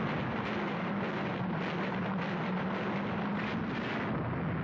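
Steady, dense roar with a constant low engine drone: a warplane's engine over the din of anti-aircraft fire.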